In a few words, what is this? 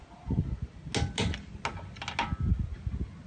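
socket wrench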